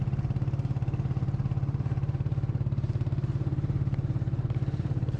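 Small engine of a motorized outrigger boat (bangka) running steadily under way, with a fast, even pulsing beat.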